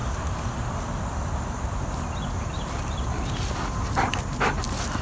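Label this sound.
dog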